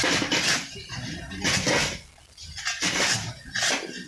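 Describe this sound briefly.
Irregular scraping and clattering of sand and gravel being prised loose from a quarry cliff face with long poles and falling down it.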